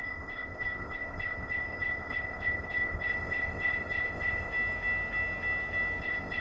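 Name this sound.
crossing bell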